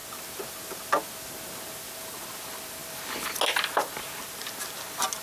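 A few light clicks and taps from a printed circuit board and small resistors being handled on a workbench, with one sharp click about half a second in and the loudest cluster of knocks about three and a half seconds in.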